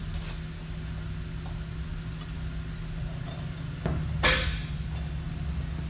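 An engine running steadily at a constant speed while the D10R's heavy steel track is lifted on chains; about four and a half seconds in, one loud sharp metal clank as the track shifts.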